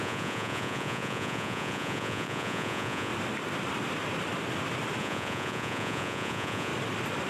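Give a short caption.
Fast-flowing mountain river rushing steadily and loudly.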